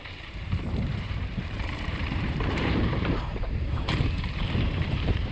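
Wind buffeting an action camera's microphone on a fast mountain-bike descent, with the Canyon Torque full-suspension bike's tyres rumbling over a dirt and gravel trail; the rumble picks up just under a second in, and a sharp knock from the bike comes about four seconds in.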